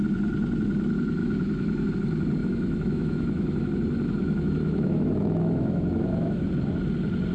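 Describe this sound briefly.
Motorcycle engine running under way, close to the microphone.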